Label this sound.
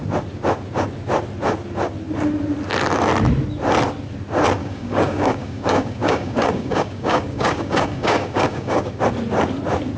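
grooming brush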